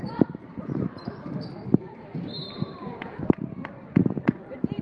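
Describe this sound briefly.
Basketball game in a gym: a ball dribbling on the hardwood floor with repeated sharp bounces, among calling voices of players and spectators.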